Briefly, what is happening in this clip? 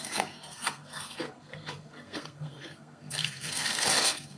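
Close-up crunching of frosty shaved ice being chewed, a rapid, irregular run of crisp crackles.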